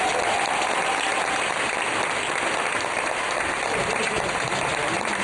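Audience applauding, many hands clapping together in a dense, steady clatter.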